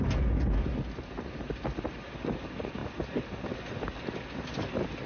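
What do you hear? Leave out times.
Inside a small Suzuki four-wheel drive moving along a dirt road.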